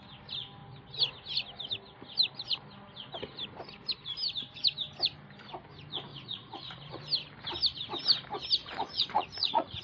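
Newly hatched chicks peeping: a rapid, unbroken string of high, falling peeps, several a second, growing louder in the second half.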